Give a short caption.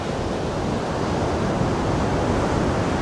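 Baltic Sea surf breaking and washing onto a sandy beach.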